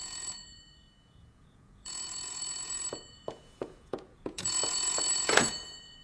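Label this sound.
telephone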